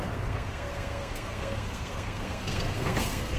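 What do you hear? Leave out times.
Hyundai natural-gas town bus accelerating, heard from inside the cabin.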